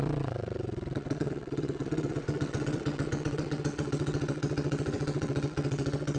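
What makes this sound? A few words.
scooter exhaust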